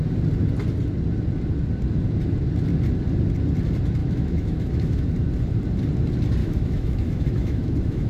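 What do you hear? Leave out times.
Steady, loud cabin rumble of a Boeing 777-300ER rolling on the ground, heard from a seat behind the wing: the GE90-115B engines running together with the wheels rolling, at an even level throughout.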